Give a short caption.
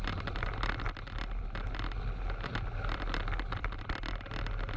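Wind buffeting the microphone of a camera carried on a moving bicycle, a steady low rumble, with tyre noise on snow and frequent small knocks and rattles from the bike over the uneven track.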